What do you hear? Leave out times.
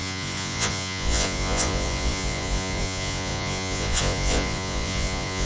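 Industrial shoe sewing machine running.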